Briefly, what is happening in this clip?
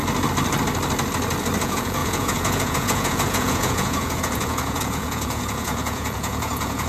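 Mahindra Arjun Novo 605 DI tractor's diesel engine running steadily while driving a Gahir Nippy45 mini combine harvester attachment as it cuts rice, a continuous drone with mechanical clatter.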